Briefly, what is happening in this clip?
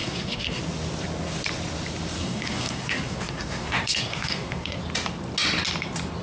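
Light, scattered clicks and small knocks of oily hands handling and rubbing wax taper candles, over a faint steady hum.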